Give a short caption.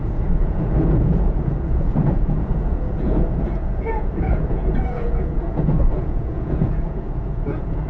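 Keisei AE100-series electric train running at speed, heard inside the passenger car: a steady rumble of wheels and running gear, with scattered clicks of the wheels over rail joints and a faint steady whine coming and going.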